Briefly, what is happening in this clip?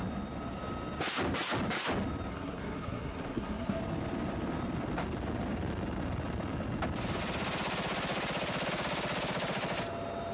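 Weapons fire from a UH-1Y helicopter in flight, over the helicopter's steady rumble.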